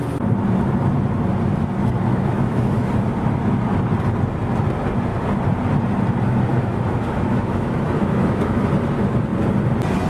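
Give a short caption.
Porsche 964's 3.6-litre air-cooled flat-six running under way, heard from inside the cabin with road noise.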